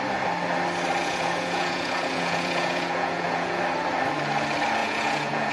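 Wood lathe running, a turning tool cutting into a large spinning wooden disc with a steady machine noise.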